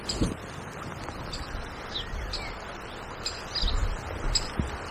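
Small birds chirping in short, scattered calls over a steady wash of flowing river water, with a few low bumps near the end.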